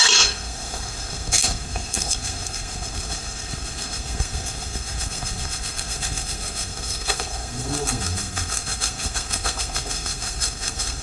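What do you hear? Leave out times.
Steel box grater rasping in quick, even strokes as a white block is grated over a pan of carrot halwa.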